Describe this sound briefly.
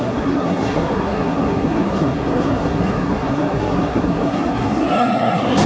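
Tokyo Metro Tozai Line subway train running slowly through a station and coming to a stop, a steady rumble heard from inside the car.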